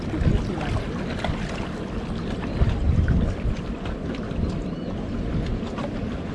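Wind buffeting the microphone in an uneven low rumble, with water lapping against shoreline rocks.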